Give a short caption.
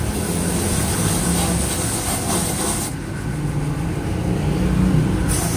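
Angle grinder buffing the rubber inside a tractor tyre's damaged sidewall: a continuous rough grinding noise with a low rumble, changing abruptly a few times.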